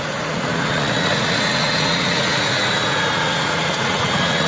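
55 HP Deutz-Fahr tractor engine running steadily under load while its mounted banana chop cutter shreds banana plants, with a faint high whine.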